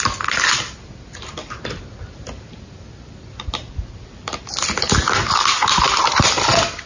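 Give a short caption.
Slime being peeled and squished by hand in a glass dish. There are rustling tearing sounds.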